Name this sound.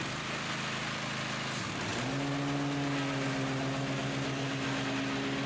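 riding mower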